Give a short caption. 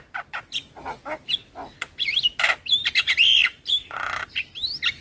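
Javan myna (jalak kebo) singing: rapid runs of chattering, clicking notes and short whistles.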